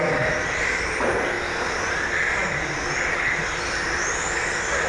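Several electric RC GT cars with 17.5-turn brushless motors racing: overlapping high-pitched whines that rise and fall as the cars accelerate and brake through the corners.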